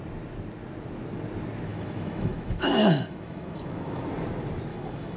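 Steady tyre and road noise heard inside a car cabin at highway speed. About three seconds in, a person makes one short vocal sound that falls in pitch.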